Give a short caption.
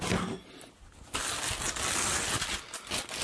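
Clear plastic packaging bag crinkling and rustling as it is handled.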